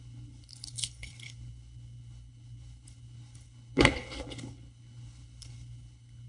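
A silicone mould being peeled apart, with a brief tearing rustle about half a second in as the halves separate. About halfway through comes a single loud thump, the loudest sound, with faint handling clicks and a steady low hum underneath.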